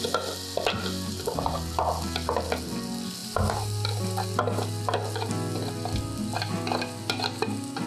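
Finely chopped vegetables sizzling in a little hot oil in a frying pan, with repeated sharp knocks and scrapes as they are tipped and shaken out of a plastic chopper bowl onto the pan.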